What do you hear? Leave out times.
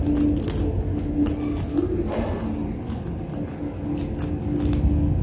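Baby white rats gnawing and nibbling a piece of biscuit: irregular crisp crunching clicks.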